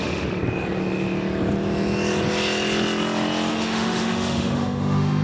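Britten V-twin race motorcycle running hard around the track, its engine note holding a fairly steady pitch through the corner and rising near the end as it accelerates away.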